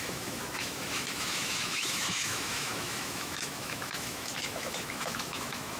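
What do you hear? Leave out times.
Plastic sachet of hot pot soup base crinkling as it is handled and squeezed out over a hot wok.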